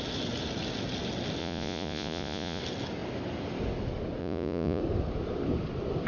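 A fast mechanical ratcheting whir that cuts off suddenly about two and a half seconds in, over the low rush of surf and wind on the microphone.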